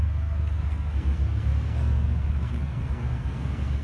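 Steady low rumble of street traffic outdoors, with no distinct events.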